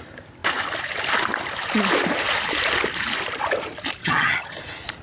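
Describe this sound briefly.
Water splashing and trickling as cupped hands throw river water onto a face and it runs back off into the river.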